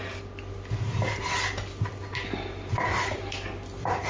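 Kitchen knife cutting raw chicken breast on a wooden chopping board: a series of light, irregular knocks as the blade comes down onto the board.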